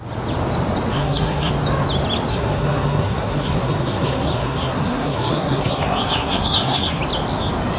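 Outdoor spring ambience: small birds chirping and twittering in quick short notes, busiest a little past the middle, over a steady background hiss and faint low hum.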